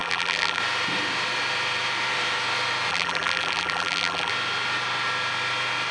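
Centrifugal cream separator running at speed: a steady machine whine of several high tones held over a low hum.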